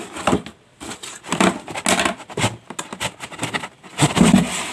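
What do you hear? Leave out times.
A cardboard box being handled and tipped.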